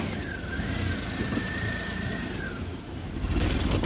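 A car's engine running close by, a low rumble that grows louder about three seconds in as the car moves. A thin high whine wavers in pitch over the first three seconds.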